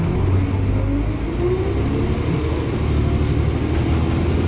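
Volvo B10BLE bus's diesel engine pulling under load on a hill climb, heard from inside the saloon: a steady low drone with a higher whine that rises, dips about two seconds in, and rises again.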